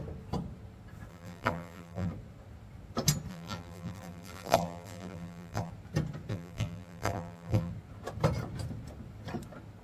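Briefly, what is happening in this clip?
Irregular metal clicks and knocks as a towing-airbag mounting bracket is pushed and wiggled by hand against the truck's leaf spring, being forced into alignment. A steady low hum runs underneath.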